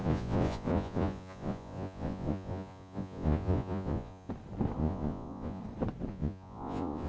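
A rapid, uneven run of sharp taps and thumps, several a second, with a brief softer rustling stretch near the end.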